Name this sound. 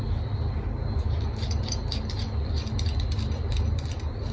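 fountain pen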